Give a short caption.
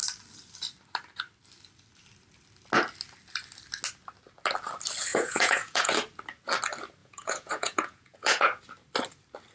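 A Pringles can being opened: faint crinkling and scraping of the lid and foil seal.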